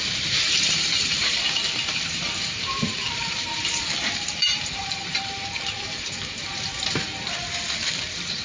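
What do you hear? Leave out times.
Food deep-frying in a wok of hot oil, sizzling steadily, while a metal spatula repeatedly scrapes and knocks against the wok as the pieces are stirred.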